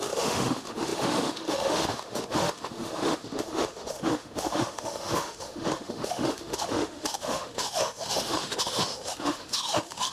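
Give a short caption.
Soft freezer frost being bitten and chewed: a dense, unbroken run of crisp crackling crunches.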